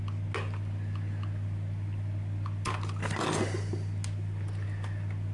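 A few light clicks and one brief scrape, about three and a half seconds in, as a utility knife scores the outer sleeve of a Cat5e cable and the sleeve is worked loose, over a steady low hum.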